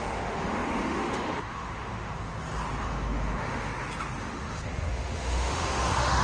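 Road traffic noise: a vehicle going by, louder near the end and then cutting off suddenly.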